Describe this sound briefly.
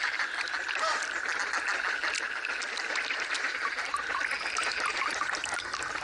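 A chorus of wetland birds calling at once: many short, overlapping quacking and chattering calls, duck-like among them.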